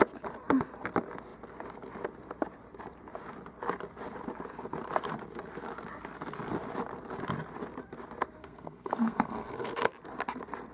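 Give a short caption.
Kitchen scissors cutting through stiff sealed plastic packaging: an irregular run of snips and sharp plastic clicks as the blades work along the package's rim.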